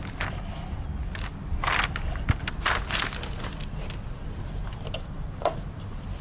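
Paper rustling against a whiteboard as sheets are handled, with a few sharp taps, the loudest a little under two and a half seconds in and another near the end, over a steady low hum.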